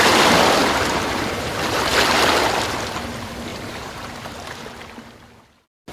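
Sea water washing and rushing. It surges a couple of times, then fades away and cuts out briefly near the end before picking up again.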